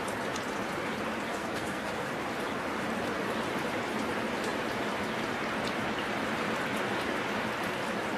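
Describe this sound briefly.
Storm wind rushing through spruce and birch trees: a steady, dense rush with scattered small ticks.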